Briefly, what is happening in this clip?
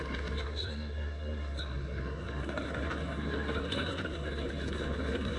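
Small crawler bulldozer's diesel engine running steadily under load as the dozer pushes soil. The engine note dips and recovers briefly a few times.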